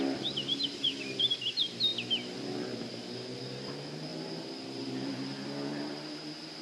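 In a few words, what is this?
rally car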